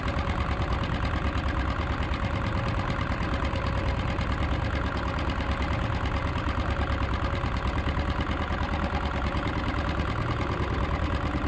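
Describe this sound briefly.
A wooden fishing boat's engine running steadily.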